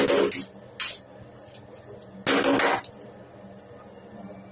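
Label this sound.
chisel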